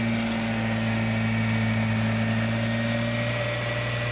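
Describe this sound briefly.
BMW N54 3.0-litre twin-turbo inline-six running steadily, its note shifting a few times.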